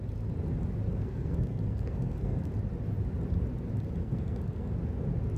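Rain falling, a steady noise with a strong low rumble underneath.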